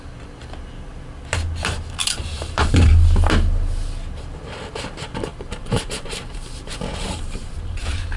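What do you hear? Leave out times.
Cardboard trading-card hobby box being handled and opened on a table: scattered scrapes, taps and clicks, with a few dull thumps.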